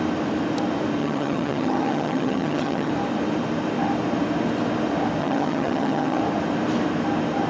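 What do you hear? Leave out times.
Stäubli robotic assembly line running: a steady machinery hum from the robot arms and pallet conveyors.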